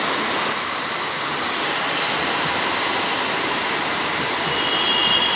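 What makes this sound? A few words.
train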